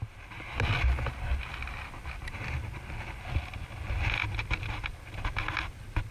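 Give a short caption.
Wind blowing on the microphone, with scattered knocks and clicks from handling the fish, tackle and rod.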